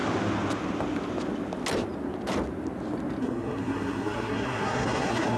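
Car running steadily with two sharp knocks a little over half a second apart, about one and a half seconds in: an open roadster's door being shut.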